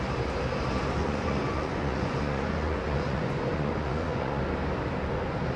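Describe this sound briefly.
Steady low rumble of a diesel freight train approaching at a distance, mixed with the hum of industrial surroundings.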